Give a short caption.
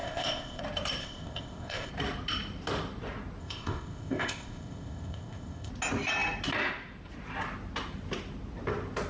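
Kitchen items being handled and set down on a countertop.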